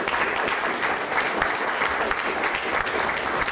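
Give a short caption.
Audience applauding: many hands clapping together.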